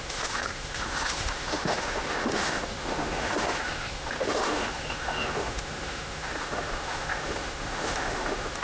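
Water splashing and lapping close to the microphone as it moves across a calm lake, in irregular washes over a steady hiss.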